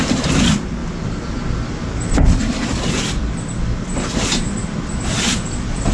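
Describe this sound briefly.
Push broom sweeping a wooden deck.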